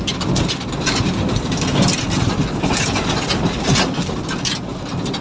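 Goods truck under way, heard from inside its open cargo bed: a steady engine and road rumble with constant rattling and knocking from the bed and the loose load.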